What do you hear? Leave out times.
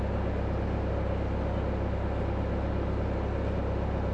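A steady machine drone with a deep, constant hum underneath, unchanging throughout.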